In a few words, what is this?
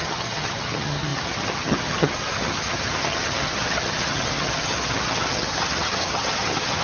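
floodwater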